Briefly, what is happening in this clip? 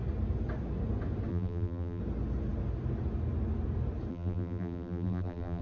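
Cabin noise inside a moving HC85 hybrid diesel express train: a steady low drone from the diesel engine-generator and running gear, with wheels rumbling on the rails.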